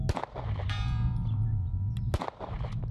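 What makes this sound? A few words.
pistol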